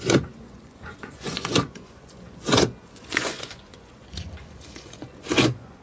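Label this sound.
slime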